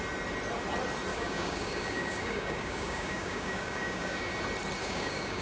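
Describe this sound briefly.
A heat-transfer screen-printing machine line running: a steady machine roar with a constant high whine.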